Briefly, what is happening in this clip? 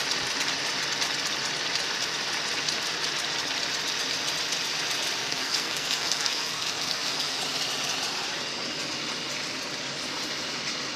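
Chicken simmering in sauce in a frying pan, a steady sizzling hiss with faint crackles as the sauce reduces.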